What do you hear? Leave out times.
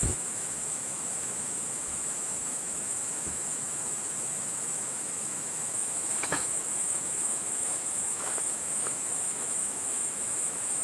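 Steady rain falling.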